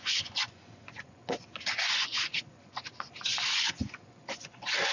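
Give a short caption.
Paper cards and tags sliding in and out of the pockets of a handmade paper junk journal, rustling and rubbing in short, irregular bursts.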